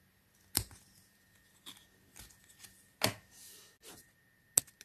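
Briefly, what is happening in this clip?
Die-cut card pieces being pressed out of a punch-out sheet and set down on a wooden table.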